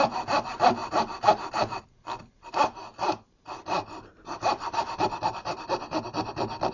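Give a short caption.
Knew Concepts Mk4 fret saw cutting dovetails in a wooden board, the blade rasping through the wood in quick, even back-and-forth strokes.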